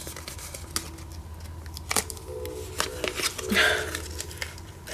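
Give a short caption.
Paper sticker sheet being handled and alphabet letter stickers being peeled off their backing: scattered small clicks, crinkles and rustles of paper, heard over a faint steady hum. The letters stick stubbornly and are hard to lift without tearing.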